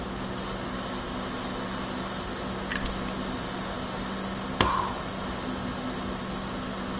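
Steady hiss and low electrical hum from a built-in webcam microphone, with a faint click about three seconds in and a sharper knock about five seconds in.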